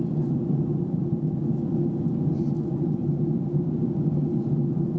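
Steady low drone of a jet airliner's engines and rushing air, heard from inside the passenger cabin in flight.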